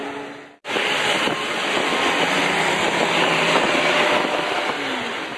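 Toyota Corolla on the move: a steady rush of road and wind noise, with a brief drop-out about half a second in.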